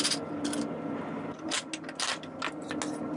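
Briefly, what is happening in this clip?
Scattered clicks, knocks and light scrapes of small hardware being handled: a cordless drill, a black iron floor flange on a plywood board and a white PVC elbow.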